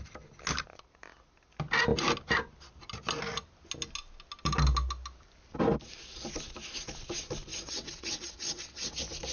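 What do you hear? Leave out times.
Disassembly of a rusty tinplate toy-train locomotive: its metal frame, screws and nuts click, clink and scrape against each other and against hand tools.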